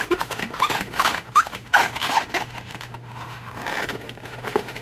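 Latex modeling balloon squeaking and rubbing against itself as it is twisted into a tight spiral by hand. The squeaks are loudest in the first three seconds and soften toward the end.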